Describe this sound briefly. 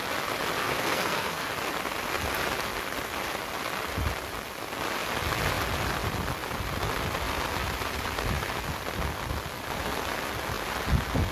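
Steady rain falling, a dense even hiss.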